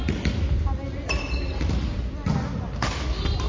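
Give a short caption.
Badminton doubles play in a large gym hall: rackets striking a shuttlecock in sharp cracks at irregular intervals, with shoes squeaking and thudding on the wooden court floor. Players' voices are heard among the hits.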